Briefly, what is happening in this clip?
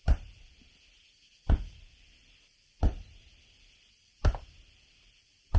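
Steady chopping with a blade.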